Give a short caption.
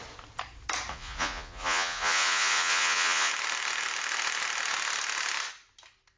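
Scattered metallic clicks and taps of a socket being worked onto a nut.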